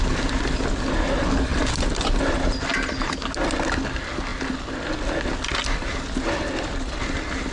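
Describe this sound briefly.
Mountain bike moving over a dirt forest trail: steady tyre noise with frequent small knocks and rattles from the bike, and a low wind rumble on the microphone.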